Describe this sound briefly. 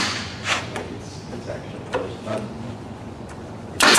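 Pin nailer firing nails into MDF panels.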